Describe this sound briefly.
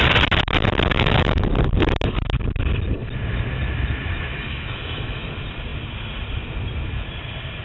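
Loud rush of freefall wind on a helmet-mounted camera's microphone.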